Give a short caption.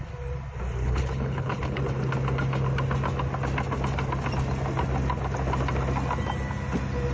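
Diesel engine of a small Komatsu crawler bulldozer running steadily under load while it pushes soil and rubble.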